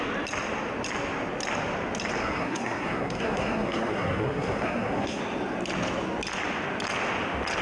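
Batucada percussion keeping a steady beat of sharp, ringing metallic strikes, about two a second, over a constant murmur from the crowd.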